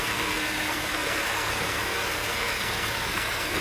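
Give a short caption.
Band sawmill running, its blade cutting lengthwise through a teak slab: a steady mechanical noise over a low hum.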